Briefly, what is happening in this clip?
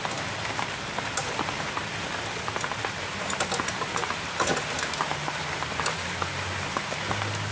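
Scattered small metallic clicks and taps of hand tools working the cotter pin out of the lower ball joint stud, over a steady rain-like hiss.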